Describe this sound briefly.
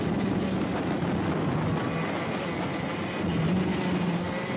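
KZ shifter kart's 125 cc two-stroke engine at racing speed, its pitch climbing and falling over and over as it accelerates along the straights and slows for corners.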